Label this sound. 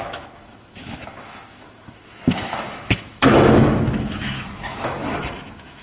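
welder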